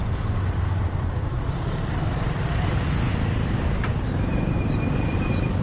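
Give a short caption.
Steady road traffic noise, a continuous roar of passing vehicles with no single event standing out.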